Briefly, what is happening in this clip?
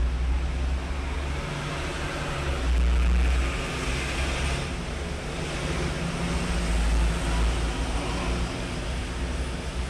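Outdoor road-traffic ambience: a heavy low rumble that rises and falls.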